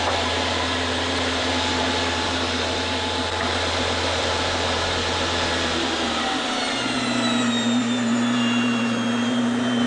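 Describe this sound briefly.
Craftsman table saw running, ripping 2x4 lumber lengthwise. The motor's whine wavers and shifts in pitch as the blade takes the load of the cut.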